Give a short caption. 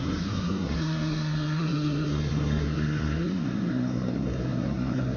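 Yamaha YZF-R125's single-cylinder four-stroke engine running under way at steady cruising revs, with wind and road noise.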